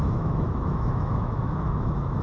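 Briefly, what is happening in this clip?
Motorcycle riding through city traffic: the bike's engine running steadily under road and wind noise.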